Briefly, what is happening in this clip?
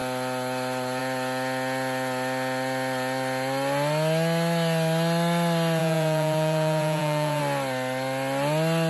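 Husqvarna 395XP two-stroke chainsaw on an Alaskan chainsaw mill, running at full throttle as it rips lengthwise through a log, its engine note sagging and recovering several times under the load of the cut.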